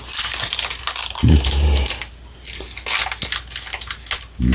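Pokémon trading cards being flipped through by hand, one sliding off the front of the stack after another, giving irregular light papery flicks and rustles.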